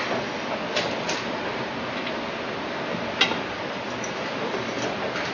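A metal roof-rack load bar being handled and set into the rack's mounting slots: a short metallic ring at the start, then a few light clicks and knocks of metal on metal, the loudest about three seconds in, over a steady background hiss.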